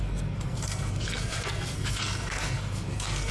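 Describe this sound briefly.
Paper banknotes rustling and crinkling in several short crackles as a cat paws and rolls on them, over a steady low hum.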